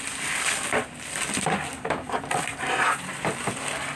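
Hard plastic chopping board and its plastic hanging ring being handled: three sharp plastic clicks and knocks over a light rustle of handling.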